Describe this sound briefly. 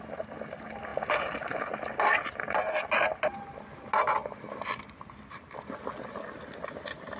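A machete blade scraping and clinking against a steel cooking pot as pork is stirred.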